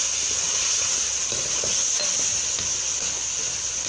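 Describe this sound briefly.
Raw chicken pieces sizzling as they fry in hot ghee in a kadhai, with a wooden spatula stirring and scraping through them, at the stage where the chicken begins to give off its water.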